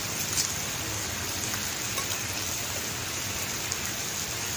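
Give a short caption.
Pork slices and hotdogs sizzling on the plate of an electric grill, a steady frying crackle with an occasional sharper pop.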